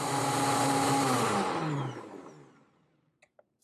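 A NutriBullet blender running in a short burst on thick tahini sauce, then spinning down with its pitch falling until it stops about three seconds in.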